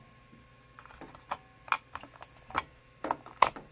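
AA batteries clicking and knocking against a plastic remote control's battery compartment as they are fitted one-handed: several separate sharp clicks, the loudest near the end.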